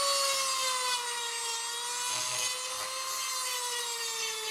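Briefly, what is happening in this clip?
EzzDoo rotary tool running at top speed with a diamond bit, grinding chainsaw chain cutters. Its high whine dips and rises in pitch as the bit bears on the teeth.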